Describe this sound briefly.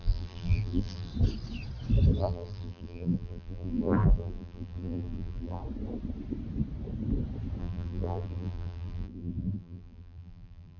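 Small birds chirping over a low, gusty rumble of wind on the microphone on open moorland.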